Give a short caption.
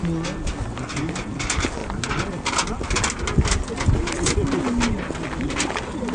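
Outdoor ambience of people talking in the background.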